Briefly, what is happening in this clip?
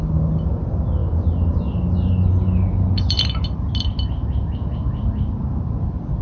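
Small hanging wind chime clinking and ringing in three short bursts.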